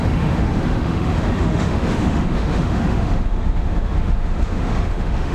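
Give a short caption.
Wind buffeting the microphone: a steady, loud low rumble.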